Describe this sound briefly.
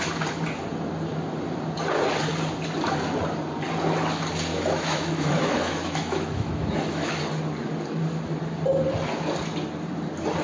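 Bare feet wading through shallow floodwater on a tiled floor, the water sloshing and splashing irregularly with the steps.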